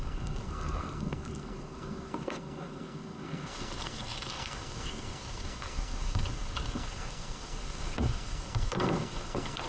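A double-bladed paddle driving a small boat through shallow water: strokes splashing, with a few sharp knocks and splashes, the loudest near the end, over a steady hiss of water and wind.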